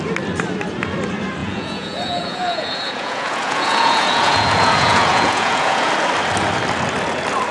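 Referee's whistle blown twice over steady stadium crowd noise: a blast of about a second, then a longer one of about two seconds.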